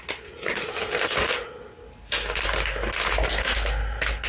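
Plastic piping bag crinkling and rustling as it is handled, in two stretches with a brief pause about two seconds in.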